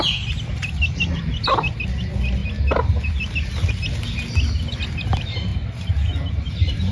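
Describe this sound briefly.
Gamefowl hen clucking in short single clucks while her chicks peep constantly in high, falling cheeps.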